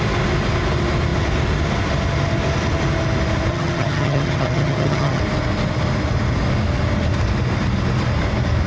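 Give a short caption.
Steady engine and road noise heard from inside a moving vehicle's cabin.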